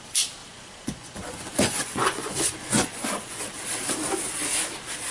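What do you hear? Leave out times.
Cardboard shipping box being opened by hand: intermittent rustles, scrapes and knocks as the flaps are pulled apart.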